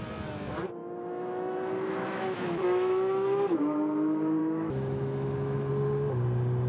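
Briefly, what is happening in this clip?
Porsche 911 GT3's naturally aspirated flat-six (boxer) engine under hard acceleration: the exhaust note climbs in pitch and drops quickly at each gear change, several times.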